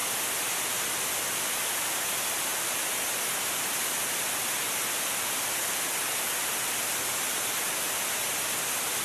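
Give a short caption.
Steady rush of wind over an exterior-mounted camera on a Formula One class air racer flying at about 215 mph, with a constant low drone from its Continental O-200 engine and propeller beneath the noise.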